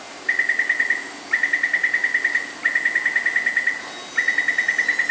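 Taipei MRT door-closing warning beeper sounding as the doors are about to shut: four bursts of rapid high beeps, about ten beeps a second, each burst lasting about a second.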